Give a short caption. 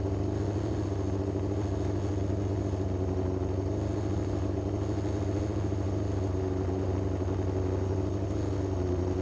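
Yamaha R6 inline-four motorcycle engine in a micro sprint car running at a steady idle.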